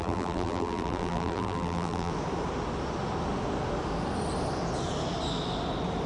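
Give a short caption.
Go-kart running on an indoor track, heard from on board: a loud steady rumble of the kart and its tyres as it pulls away and drives through a turn.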